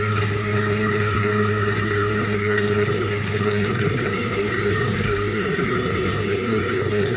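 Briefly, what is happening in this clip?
Simson Schwalbe KR51/2 scooter's 50 cc two-stroke single-cylinder engine running steadily under way, heard from on board.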